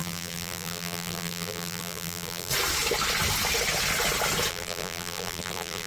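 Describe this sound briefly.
Water pouring and trickling into a sump pit from the drain-tile inlet, around a submersible sump pump that is running nonstop to keep up with the inflow.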